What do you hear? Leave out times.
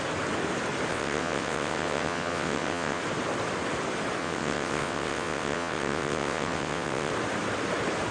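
A tall waterfall: the steady, unbroken rush of a large volume of falling water.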